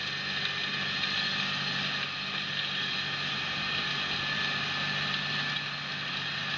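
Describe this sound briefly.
John Deere 8360RT tracked tractor's six-cylinder diesel engine running steadily under heavy load as it pulls an eight-furrow plough, with its tracks and the soil moving beneath it and a steady high whine over the engine.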